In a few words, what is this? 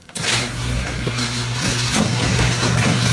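garage door opener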